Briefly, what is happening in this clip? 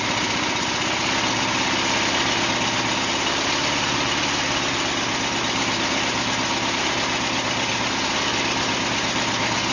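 Small single-cylinder walk-behind lawn mower engine running steadily at constant speed, lubricated with car wax in its crankcase in place of oil.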